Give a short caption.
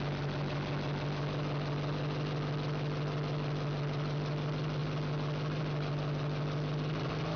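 Porsche 911's carburetted air-cooled flat-six running at a steady fast idle, heard at its tailpipe.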